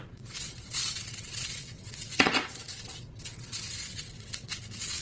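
A necklace of glazed beads, thought to be ceramic rather than glass, rubbed and squeezed between the hands, the beads clicking and clinking against one another in a continuous light rattle, with a louder clatter about two and a half seconds in.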